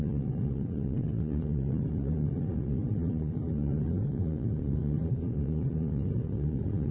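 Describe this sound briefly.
Steady cabin drone of an airliner in flight, engine and airflow noise heard from a window seat, deep and unchanging throughout.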